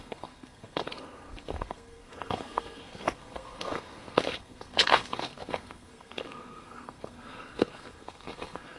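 Footsteps crunching and scuffing on a stony dirt trail littered with leaves, in an irregular walking rhythm, with one louder step a little past the middle.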